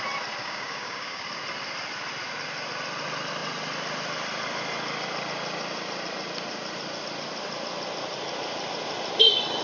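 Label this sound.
traffic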